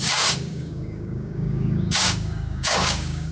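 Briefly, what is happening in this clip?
Hand-pumped piston bellows pushing air into a charcoal forge fire, giving short whooshes at uneven intervals over a low steady hum.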